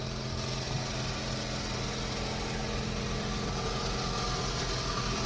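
A river tour boat's engine idling steadily, with an even low hum.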